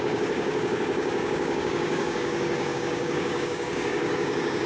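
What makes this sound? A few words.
spray gun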